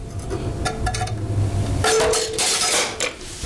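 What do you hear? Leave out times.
Steel frame stock clanking and scraping as it is handled and clamped at a metal-cutting chop saw: a run of irregular metallic clinks and knocks.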